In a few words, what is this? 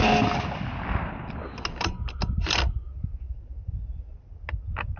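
rifle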